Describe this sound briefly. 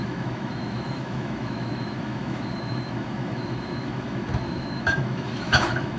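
A kitchen appliance beeping, about ten short high beeps in a row, over a steady low hum of a running appliance.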